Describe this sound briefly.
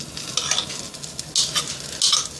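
Pancake batter and butter sizzling on a hot electric griddle as batter is spooned on, with a metal spoon clinking against the glass bowl and griddle.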